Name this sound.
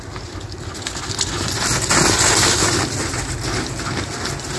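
dog footsteps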